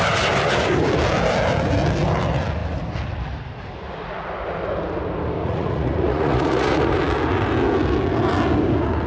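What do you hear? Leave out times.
F/A-18 fighter jet's engines roaring through a low pass and a climb away.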